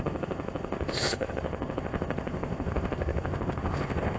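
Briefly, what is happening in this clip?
A steady, low engine drone.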